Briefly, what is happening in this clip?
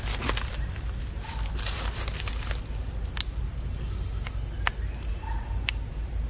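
Outdoor forest ambience.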